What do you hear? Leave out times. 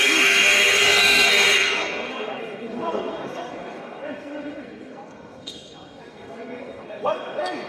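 Gymnasium sound during a stop in a basketball game: scattered voices and a basketball bouncing on the hardwood floor, echoing in the hall.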